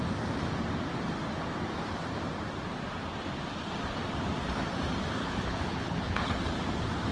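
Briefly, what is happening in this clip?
Steady wash of ocean surf breaking on the beach, with wind buffeting the microphone.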